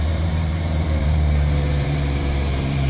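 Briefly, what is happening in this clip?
Heavy vehicle engine running steadily, a low even drone.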